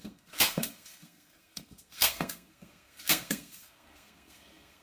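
Four pairs of sharp wooden knocks on a coffin lid, each pair quick, the pairs about a second apart, with a short low ring after each.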